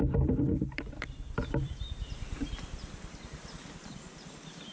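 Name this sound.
handling noise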